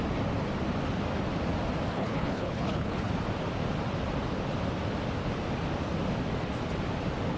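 Niagara's Horseshoe Falls rushing over the brink: a loud, steady roar of falling water.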